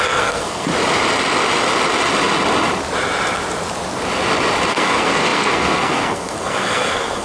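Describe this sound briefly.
A person blowing several long, steady breaths into a dry-grass tinder bundle, with short pauses to draw breath between blows. The blowing feeds air to a char-cloth ember to make it burst into flame.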